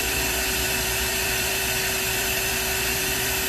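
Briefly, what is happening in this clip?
Ganesh Cyclone 32CS CNC turning center running: a steady machine hum with a constant whine.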